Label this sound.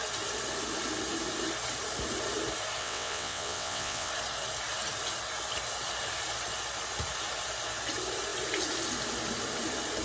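water tap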